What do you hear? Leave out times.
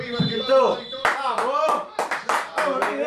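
Hand clapping.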